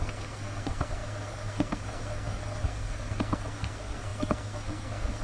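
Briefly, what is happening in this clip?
Computer mouse clicking, about a dozen scattered single and double clicks, over a steady low hum.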